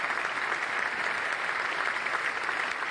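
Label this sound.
applause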